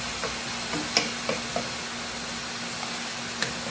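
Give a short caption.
Wooden spatula stirring rice noodles in a metal pot, with irregular light knocks and scrapes against the pot, over a steady low hum.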